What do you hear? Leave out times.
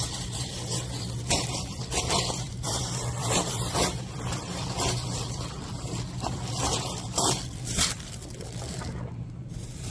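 Cloth rustling and brushing near the microphone as a soft onesie is handled and unfolded, with a few short sharp knocks and taps from the handling, over a steady low hum.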